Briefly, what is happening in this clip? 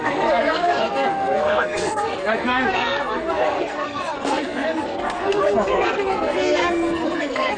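Several people talking over one another, an unbroken mix of chatter.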